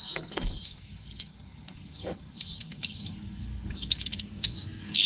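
Small clicks and scrapes of hand work at a truck's alternator, then a quick run of ratchet clicks near the end as the 10 mm nut on the alternator's power wire is loosened.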